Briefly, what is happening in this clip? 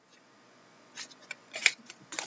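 A few light clicks of cards being handled.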